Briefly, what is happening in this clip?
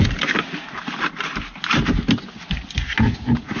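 Irregular clicks, knocks and scrapes of hands and small tools working on a Mercedes power-window switch and its plastic trim, with a few louder knocks.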